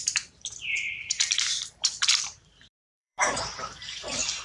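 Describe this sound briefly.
Long-tailed macaques calling: scattered short squeaks.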